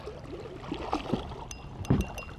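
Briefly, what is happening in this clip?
Spinning reel being cranked as a blue catfish is reeled up to the side of a boat.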